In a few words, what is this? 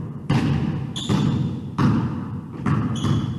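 basketball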